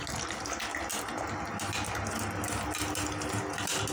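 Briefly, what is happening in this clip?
Two dogs eating wet dog food from stainless steel bowls: wet smacking, licking and lapping, with many quick irregular clicks as they eat.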